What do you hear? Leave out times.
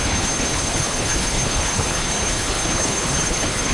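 Steady hiss of recording noise with a constant faint high-pitched whine running through it.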